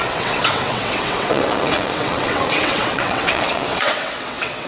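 Assembly-hall noise: a steady machinery hum with scattered sharp metallic clicks and clanks, the loudest about four seconds in.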